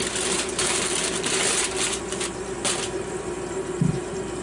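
Aluminum foil crinkling and crackling as it is folded and pressed down by hand into a tight wrap. It is busiest for the first three seconds, with a sharp crackle just before the three-second mark, then quieter. A steady hum runs underneath.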